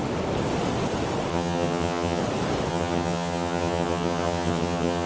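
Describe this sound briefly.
Fast-flowing river water rushing steadily, a constant even noise with no breaks.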